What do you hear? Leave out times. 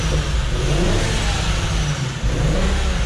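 Turbocharged RB26 straight-six of a Nissan Skyline GT-R R32 running and revved in repeated throttle blips.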